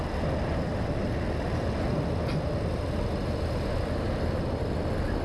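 BMW R65's air-cooled 650 cc boxer twin running steadily while the motorcycle is ridden, with a low rumble under a constant rush of wind and road noise.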